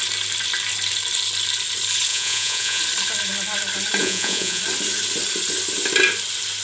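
Sliced onions sizzling loudly in hot oil in an aluminium pot, stirred with a wooden spatula. The sizzle drops off sharply about six and a half seconds in.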